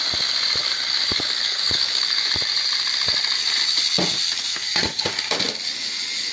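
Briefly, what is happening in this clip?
Small battery-powered motors and plastic gearboxes of toy Thomas & Friends engines whirring steadily as the engines push against each other.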